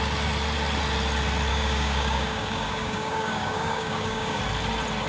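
Eagle 9700 wheel trencher's engine running steadily under load as its digging wheel cuts a drainage trench, a continuous mechanical drone with a steady hum. The deep low rumble drops away a little before halfway through.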